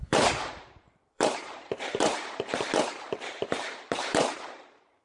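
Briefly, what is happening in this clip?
Pistol shots during an action-shooting stage.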